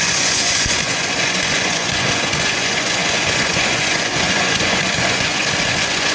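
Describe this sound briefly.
Flux-core MIG welding arc from a Lincoln Electric Power MIG 210 MP.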